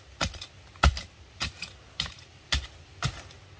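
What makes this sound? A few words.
clicks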